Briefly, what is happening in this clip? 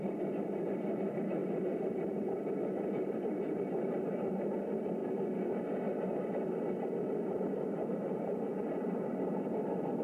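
Steady mechanical whirring noise at an even level throughout, with no chuffing beats or separate events.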